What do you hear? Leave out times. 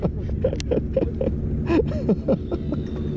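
Fishing boat's engine idling with a steady low hum, under short scattered bits of anglers' voices on deck and a few sharp clicks.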